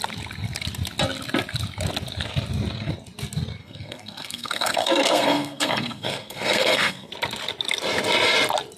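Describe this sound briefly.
Water splashing and dripping in a steel basin as hot-water-scalded goat tripe is lifted out onto a steel plate. There are several separate splashes.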